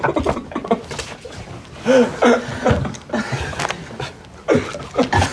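Stifled laughter from several young men trying to keep quiet: muffled giggles, snorts and breathy squeaks, with small knocks and rustles. The loudest squeaky giggles come a little over one and a half seconds in and again near the end.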